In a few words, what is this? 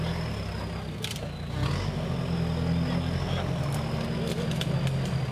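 off-road vehicle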